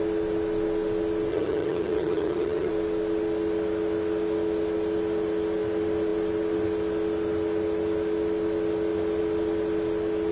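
Steady electrical hum of two constant low tones under faint hiss, with no other sound: the background noise of the recording during a silent reading pause.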